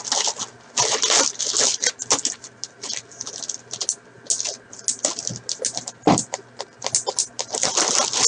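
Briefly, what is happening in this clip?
Clear plastic bag crinkling in bursts as it is handled and pulled open by hand.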